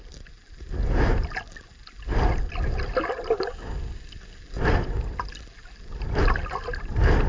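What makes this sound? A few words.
water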